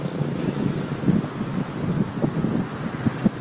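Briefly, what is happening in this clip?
Wind buffeting the microphone over the steady rumble of a car driving along a road.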